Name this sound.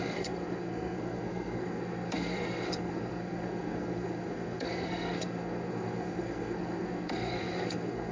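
tape drive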